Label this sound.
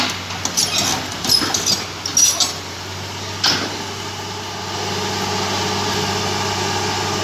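excavator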